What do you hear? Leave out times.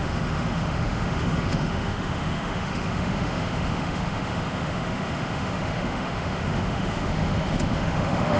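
Steady road and engine noise of a moving car heard from inside the cabin.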